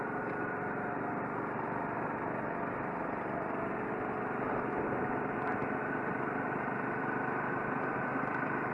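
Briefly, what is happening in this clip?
Go-kart's small engine running steadily under way, heard from on board, its pitch wavering a little as the kart laps the track.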